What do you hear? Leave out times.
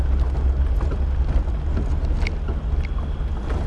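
A Suzuki SJ413's 1.3-litre four-cylinder engine runs steadily as the vehicle drives along a rough dirt trail, under a loud, steady low rumble. Scattered knocks and rattles come from the bumpy track.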